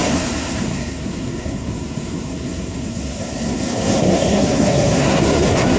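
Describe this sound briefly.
Pacific Ocean surf breaking and washing up a sandy beach.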